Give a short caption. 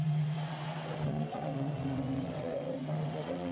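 Petrol chainsaw engine running steadily.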